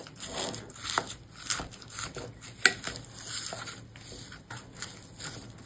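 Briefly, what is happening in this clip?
Plastic rice paddle mixing cooked rice in a glass bowl: soft squishing and rustling of the rice with irregular taps and scrapes of the paddle against the glass, a few sharper knocks among them.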